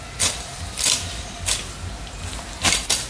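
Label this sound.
grass cutting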